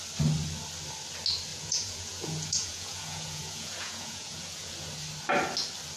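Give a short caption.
Sweet bonda batter balls deep-frying in hot oil.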